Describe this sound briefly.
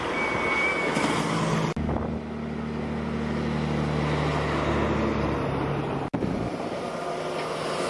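Heavy trucks' engines running and passing, loud and continuous, with the sound changing abruptly several times as one short clip cuts to the next.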